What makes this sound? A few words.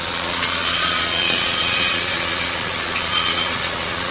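saw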